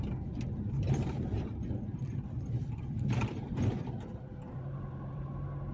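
In-cabin drive noise of a Nissan Navara pickup's turbo-diesel engine pulling at low speed, heard as a steady low hum under road noise. Two louder swells of rushing noise come about half a second in and again about three seconds in.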